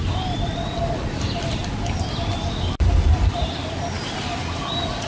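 Wild birds singing: high whistled phrases over a steady run of short, repeated lower calls, with a low background hum. A sharp click and a brief low rumble about two and a half seconds in.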